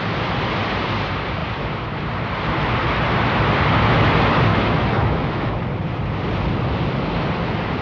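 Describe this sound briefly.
Wind and heavy sea breaking over a ship's bow.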